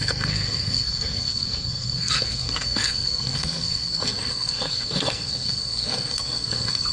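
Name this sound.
insects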